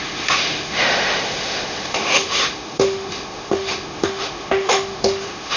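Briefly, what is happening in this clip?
Potato latke frying in a skillet of hot oil: irregular sharp pops and crackles of spitting oil over a faint sizzle.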